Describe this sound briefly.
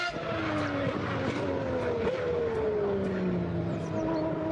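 Formula One race car engine sound.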